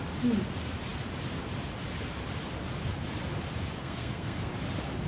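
Chalkboard duster rubbing over a chalkboard, erasing chalk in faint, quick repeated strokes, about three a second. A short hum of a voice about half a second in.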